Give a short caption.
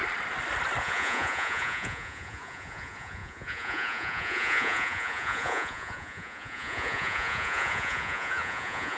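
Sea surf breaking and washing up a sandy beach.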